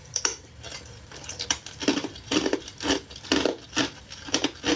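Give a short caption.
Thin plastic ice cube tray being flexed and twisted to free the ice, with many irregular sharp clicks, crackles and clinks as the cubes pop loose and knock against the tray.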